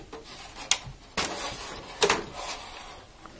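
Thin black plastic seedling cassettes being handled over a plastic tray: a sharp click about half a second in, then a rustle and a plastic clatter near the middle.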